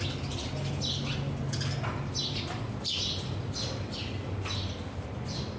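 Sparrows chirping: a loose series of short, high chirps, the loudest about two and a half seconds in, over a steady low hum.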